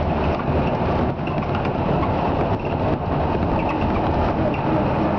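Interior sound of a Scania K93CRB single-decker bus on the move, heard from a passenger seat: the six-cylinder diesel engine's steady drone mixed with road and body noise. The low engine hum eases about half a second in.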